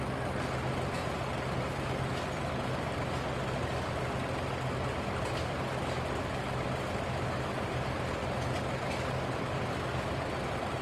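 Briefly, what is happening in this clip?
Vintage farm tractors idling steadily in line, a green Oliver and a red Farmall, with a constant low engine drone.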